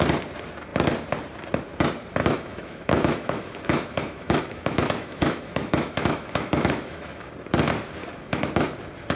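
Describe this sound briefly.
Aerial fireworks shells going off in a rapid series of sharp bangs.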